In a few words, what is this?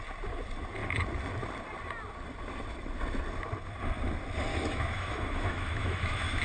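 snowboard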